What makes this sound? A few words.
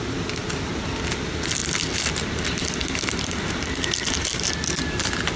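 slime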